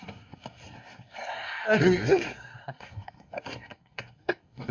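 A person's brief laugh-like vocal sound about one and a half seconds in, then several short sharp clicks and rustles of gift packaging being handled.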